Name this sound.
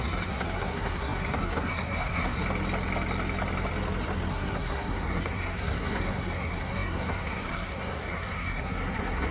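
bulldozer engine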